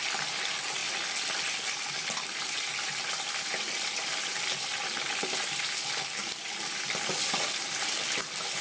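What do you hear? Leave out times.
Hot oil sizzling steadily, with small crackles and pops, as two butterflied dried milkfish (dinaing na bangus) fry in a pan.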